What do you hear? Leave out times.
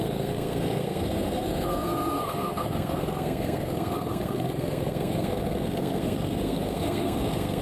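Sodi rental kart's engine running steadily under racing, heard from the driver's seat.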